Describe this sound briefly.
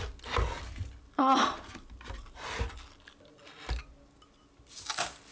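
Close-miked mukbang handling and eating sounds.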